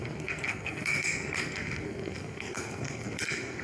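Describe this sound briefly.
Kittens eating dry kibble from a plastic tray: irregular crunching and sharp clicks of the pieces.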